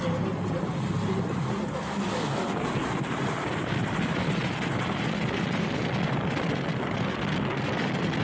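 Steady road and wind noise from a moving vehicle, with a strong low rumble and wind hiss on the microphone.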